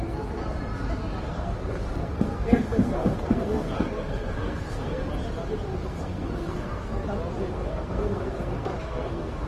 lisbon, jardim da estrela - park ambience
park ambience, nice summer evening.